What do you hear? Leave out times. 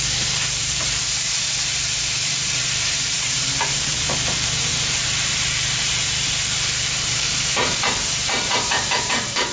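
Chicken sizzling on a flat-top steel griddle.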